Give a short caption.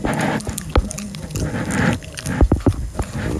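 A Chihuahua-pug mix chewing and biting on a cord close to the microphone: irregular clicks and short chomping bursts.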